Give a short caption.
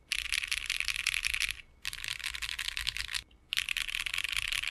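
Fast typing on a 60% custom mechanical keyboard with JWK Black linear switches, an FR4 plate and a gummy O-ring mount.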